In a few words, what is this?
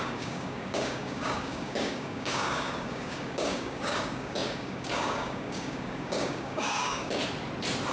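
footsteps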